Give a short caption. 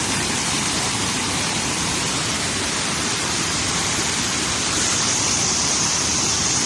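Muddy floodwater surging over a waterfall in a flash flood: a steady, heavy rushing noise of water.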